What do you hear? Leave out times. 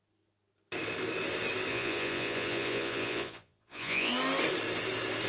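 Electric countertop blender grinding a load of cooked meat and vegetables into pâté.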